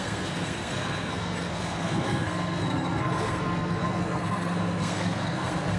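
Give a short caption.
Automatic filling and capping line for viscous liquid running.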